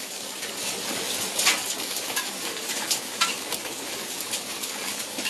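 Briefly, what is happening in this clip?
Small hailstones and heavy rain falling on a wet balcony floor: a steady hiss with many sharp, irregular ticks of hail striking.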